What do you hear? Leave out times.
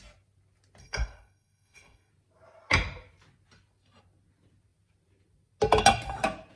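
Kitchen handling noises: a black plastic serving spoon knocking and scraping against a nonstick pot of rice several times.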